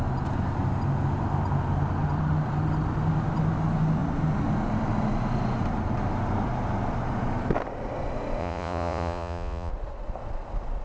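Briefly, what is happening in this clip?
Honda CB500X's parallel-twin engine under way with road and wind noise.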